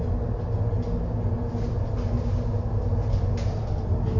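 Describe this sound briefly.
Cabin of an inclined funicular running along its steel rail track: a steady mechanical hum and rumble, with scattered light clicks and rattles.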